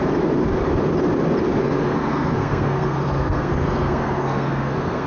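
Steady outdoor background rumble with a low, even hum, like distant traffic or engine noise. Several short, high chirps come through in the first half.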